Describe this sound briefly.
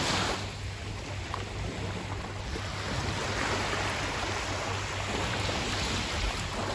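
Sea waves washing in.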